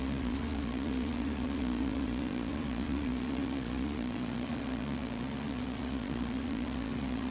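A steady hum with one constant tone over faint room hiss, and a short knock at the very end.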